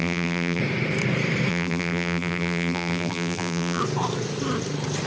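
A steady low motor drone, like an engine running at a distance, with a faint high steady buzz that fades out about three and a half seconds in. A few faint short chirps come just after that.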